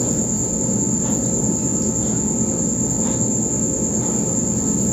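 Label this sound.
chewing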